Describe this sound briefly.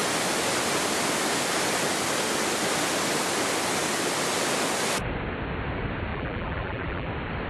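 Rushing stream water, a loud, steady hiss.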